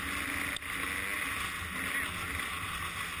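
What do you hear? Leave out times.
250cc two-stroke motocross bike engine running under load, its pitch rising and falling with the throttle.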